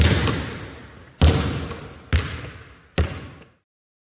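A basketball bouncing four times on a hard floor, each bounce echoing and dying away before the next, the bounces coming slightly closer together.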